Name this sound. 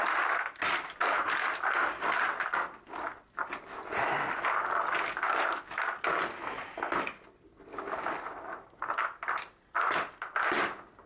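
food mixing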